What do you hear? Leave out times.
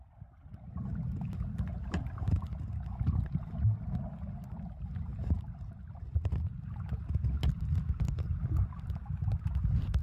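Underwater audio: a muffled low rumble of water sloshing around a moving action camera, with scattered sharp clicks and crackles.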